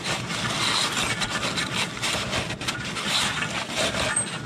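A paper towel rubbing and wiping over the oily metal around the drain hole of a motorcycle's final-drive housing, in repeated strokes.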